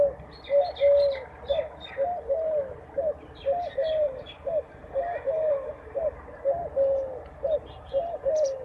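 Pigeon cooing: a long, regular run of short, soft coos, about two a second, each note rising and falling in pitch. Faint high chirps of small birds come and go over it.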